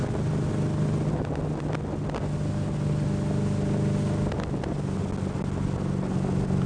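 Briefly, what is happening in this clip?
Motorboat engine running steadily at towing speed, with wind buffeting the microphone.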